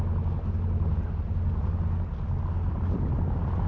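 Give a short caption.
Canal cruise boat's engine running with a steady low rumble.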